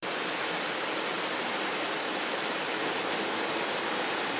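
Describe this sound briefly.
Bigar waterfall: water pouring over moss-covered rock into a pool, a steady rushing hiss.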